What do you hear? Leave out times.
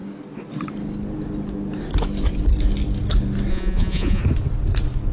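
Climbing gear on a harness, carabiners and quickdraws, clinking as the climber moves up the rock, over a faint steady hum.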